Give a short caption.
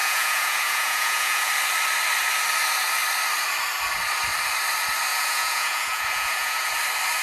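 Handheld gas torch burning with a steady hiss as its flame is played over a red oak bowl to dry off the surface water, with a thin whistle in the flame that shifts in pitch a couple of times.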